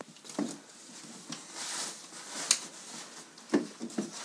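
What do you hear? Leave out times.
Beagle mother sniffing and licking her newborn puppy on towel bedding: short snuffles and wet licks, with soft rustling of the cloth.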